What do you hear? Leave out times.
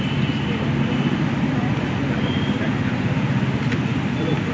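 Indistinct chatter of several people standing close together.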